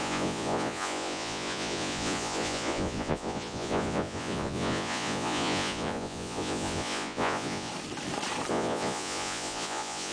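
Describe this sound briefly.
Wind buffeting the camera microphone while a snowboard slides and scrapes over chopped-up snow on a fast run. The rushing hiss swells and fades in irregular surges.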